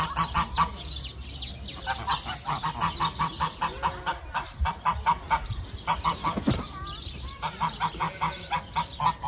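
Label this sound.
goose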